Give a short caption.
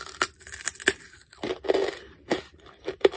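Charcoal being bitten and chewed in the mouth.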